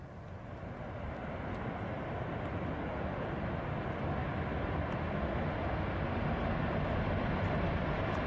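Boeing 737-800's CFM56 jet engines on the landing roll on a wet runway, a broad rushing noise that grows steadily louder.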